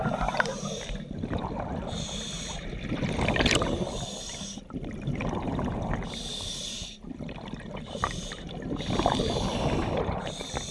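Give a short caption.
Scuba diver breathing underwater through a regulator.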